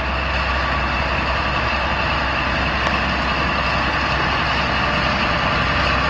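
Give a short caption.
John Deere 4055 tractor's six-cylinder turbo diesel running steadily with a round baler in tow, getting gradually louder as it comes closer.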